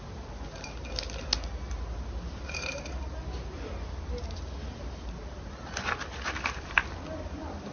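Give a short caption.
Damp orchid bark mix being dropped by hand into a glass jar and settled in the bottom: faint, intermittent rustling and crunching with light clinks against the glass, in several short bouts.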